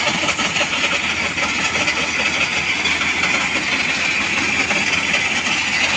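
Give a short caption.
Tractor engine running with a PTO-driven trailed corn harvester cutting and chopping dry corn stalks.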